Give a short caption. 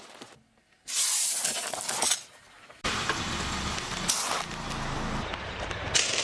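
Car tyres rolling over and crushing objects in a run of short clips, with loud crunching and cracking as things such as a block of dry instant noodles break under the weight.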